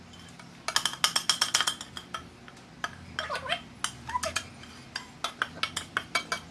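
Quick metallic clinks and scrapes of a utensil against a stainless steel saucepan as the last of the chocolate pudding is scraped out into glass bowls. A short wavering voice-like call sounds at the start and again about three and a half seconds in.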